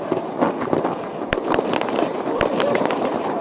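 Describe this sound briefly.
Fireworks display: sharp bangs of aerial shells bursting at irregular intervals, sometimes two or three in quick succession, over a steady background din.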